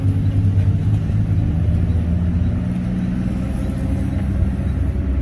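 Distant road traffic: a steady low rumble, with a faint engine hum that comes and goes in the middle.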